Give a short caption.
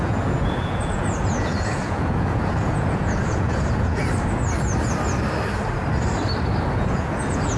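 Outdoor park ambience: small birds singing in short runs of quick falling chirps over a steady low background rumble.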